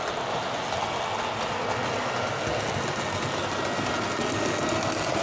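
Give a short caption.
HO-scale Roco model of an NS 1100 electric locomotive and its passenger coaches running along model railway track.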